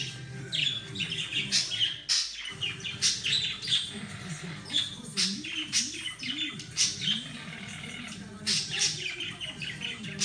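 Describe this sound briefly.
A cockatiel nibbling and biting into a piece of apple with its beak: irregular short crunching clicks, some in quick clusters.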